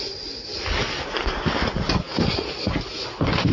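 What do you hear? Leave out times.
Handling noise.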